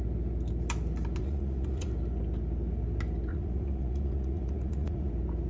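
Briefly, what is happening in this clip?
A steady low hum that starts suddenly, with scattered light clicks and crinkles of a plastic water bottle being handled and drunk from.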